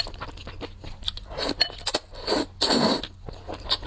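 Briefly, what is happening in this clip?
Close-miked eating sounds of a person eating black bean sauce noodles.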